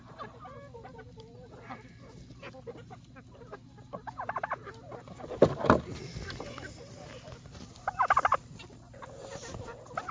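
Backyard chickens and roosters clucking close by, in several short runs of quick clucks. A sudden loud burst about five and a half seconds in is the loudest sound.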